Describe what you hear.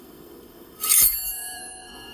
Sound of a metal utensil being quickly drawn across a hard surface and allowed to ring. Could be used as a sword glint kind of sound.